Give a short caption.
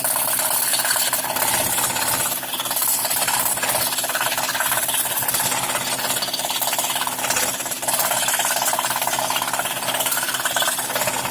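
Scroll saw running steadily, its fine reciprocating blade cutting through plywood: a continuous motor hum under a dense rasping cutting noise.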